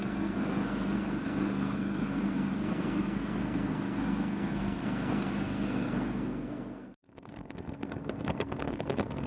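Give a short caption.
Motorboat engine running steadily at speed, a constant drone, with wind rushing over the microphone.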